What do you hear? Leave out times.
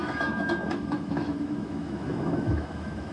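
Car tyres squealing on pavement over a continuous loud rumble of cars, with a few brief louder surges.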